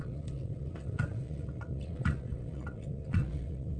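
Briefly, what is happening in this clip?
Scattered sharp clicks and taps from a seam roller and a household iron being handled and set down on a fabric pressing surface, about a dozen in all, over a steady low hum.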